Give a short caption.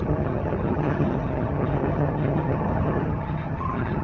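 Meitetsu 2300 series electric train running along the line, heard from inside the front car: a steady low rumble of wheels on rail and running gear.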